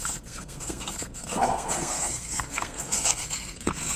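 A plastic cassette being worked out of a tight, worn cardboard sleeve: faint rubbing and scraping of card against plastic, with a few small clicks.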